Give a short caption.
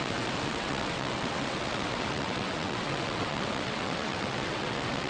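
Amicalola Falls, a tall waterfall cascading down a steep rock face, giving a steady, unbroken rush of falling water.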